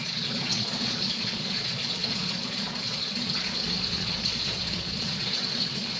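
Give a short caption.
A stream of water from a tap pouring steadily and splashing into a pond's water.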